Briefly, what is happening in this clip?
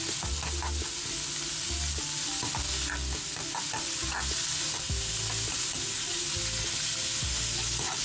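Food sizzling in a hot wok as it is stir-fried, with a metal spatula clicking and scraping against the wok.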